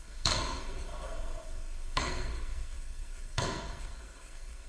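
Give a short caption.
A footvolley ball struck by players during a rally.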